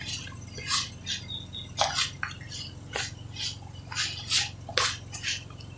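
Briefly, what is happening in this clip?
Hand tossing and stirring wet chicken pieces through flour in a plastic bowl, to build up a shaggy crispy coating.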